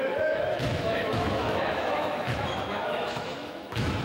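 Voices talking in a large, echoing sports hall, with a ball bouncing on the court in repeated low thuds about once a second.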